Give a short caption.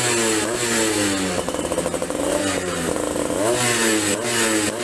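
Yamaha V80's two-stroke single-cylinder engine revved over and over through an aftermarket racing muffler, the throttle blipped in quick succession.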